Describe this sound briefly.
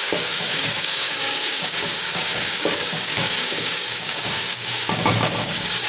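Sliced onions and garlic-ginger paste sizzling steadily in hot oil in a metal pot, being fried as the base of a kadhi. A wooden spoon stirs through them, with scattered scrapes and knocks against the pot.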